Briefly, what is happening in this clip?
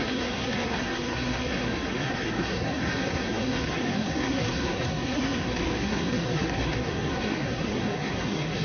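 Union Pacific freight train of covered hopper cars rolling steadily past, its steel wheels running over the rails.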